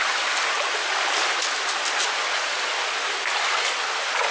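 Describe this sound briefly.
Shallow rocky stream running steadily.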